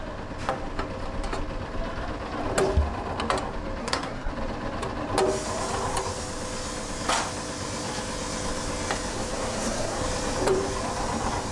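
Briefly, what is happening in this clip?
Motor-driven punch press running with a steady hum.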